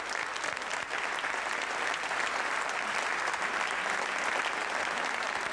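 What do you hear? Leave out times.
A large audience applauding steadily and at length, a dense patter of many hands clapping in a big reverberant hall.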